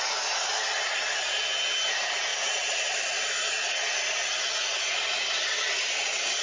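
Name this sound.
hair dryer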